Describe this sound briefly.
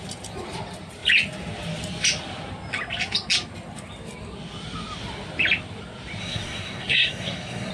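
Budgerigars chirping in short, sharp calls, about a dozen at irregular intervals.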